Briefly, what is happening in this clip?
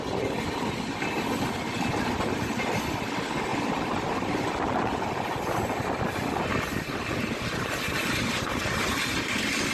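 Mumbai suburban local train running at speed, heard from its open doorway: a steady, loud noise of steel wheels on the rails.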